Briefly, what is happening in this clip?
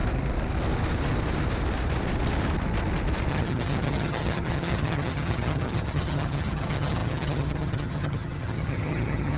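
Rental go-kart engine running at racing speed, heard from the kart itself, its pitch rising and falling as it accelerates out of corners and backs off into them.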